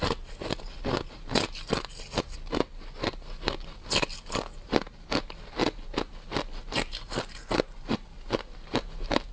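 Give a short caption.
Shaved ice refrozen into a brittle, lacy block being bitten and chewed.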